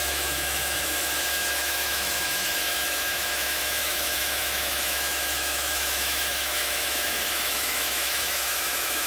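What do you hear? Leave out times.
Pressure washer running an undercarriage cleaner attachment, its nozzles spraying water against a car's underbody: a steady hiss of spray over a low motor hum.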